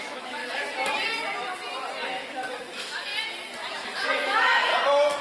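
Chatter of several voices echoing in a sports hall, with one voice rising louder near the end.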